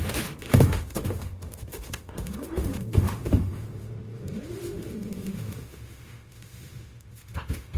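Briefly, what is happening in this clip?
A cat hissing at a puppy, with low drawn-out growls between the hisses.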